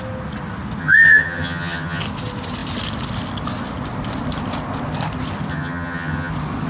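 A dog gives one short, high yelp that rises in pitch about a second in, a play yelp between two dogs. Light clicking of dog claws on concrete runs through the rest.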